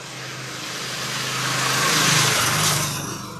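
Motorcycle passing close by: its engine grows louder, peaks about two and a half seconds in, then fades away.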